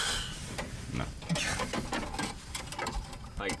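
Handling noise from a car radio head unit being worked into the dash: a brief plastic rustle at the start, then scattered small clicks and taps of plastic and wiring.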